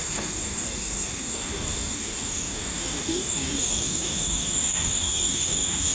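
Insects chirring in a continuous high-pitched drone, getting a little louder toward the end.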